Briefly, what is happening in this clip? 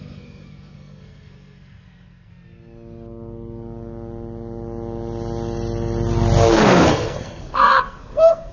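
A small ski-equipped single-engine plane passes low over the frozen river.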